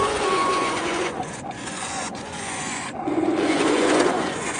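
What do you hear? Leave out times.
Radio-controlled scale model Volvo A40G articulated dump truck moving over gravel, with steady running noise and short knocks. Several runs of short high reversing beeps come from its sound unit.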